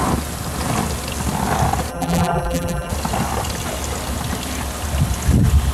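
Water running from an outdoor tap into a plastic pail, with a sharp knock near the end.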